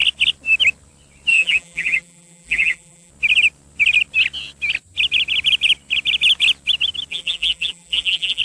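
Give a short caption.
A songbird chirping and trilling over and over, in short high calls and rapid trills with brief pauses between them.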